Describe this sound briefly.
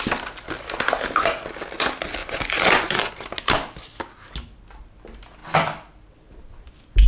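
Scissors cutting a stiff clear plastic clamshell pack, with crackling, snapping and crinkling as the plastic is cut and flexed apart.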